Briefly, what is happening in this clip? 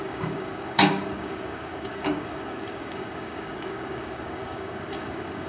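Steady hum of an MMA 250A-SC inverter welding machine idling between TIG welds, with no arc burning, and a handful of short sharp ticks.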